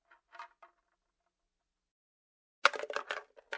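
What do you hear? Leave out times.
Drink can being opened.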